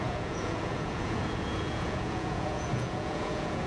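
Giant BelAZ 75710 mining dump truck driving, its twin diesel engines running with a loud, steady noise.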